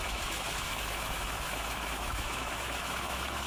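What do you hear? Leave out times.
Steady rushing spray of a fountain jet in a lake, with a low steady hum under it.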